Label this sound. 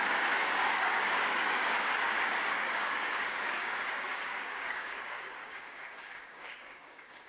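applause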